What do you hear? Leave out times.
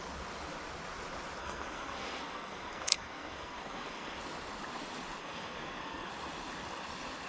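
River water flowing steadily, an even running-water noise throughout.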